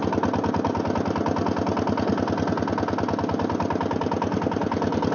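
Small engine of a homemade tractor running steadily under way, with an even beat of about ten pulses a second.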